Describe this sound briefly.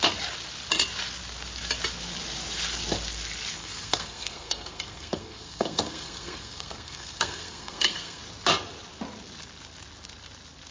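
Flaked mackerel and eggs sizzling in a hot steel wok, stirred and scraped with a metal spatula.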